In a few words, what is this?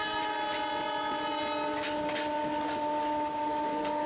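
train horn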